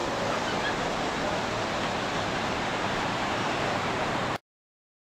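Steady rush of ocean surf on the beach, which cuts off suddenly about four and a half seconds in.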